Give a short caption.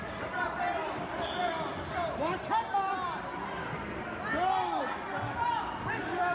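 Many overlapping shouting voices from coaches and spectators, with scattered knocks and thuds.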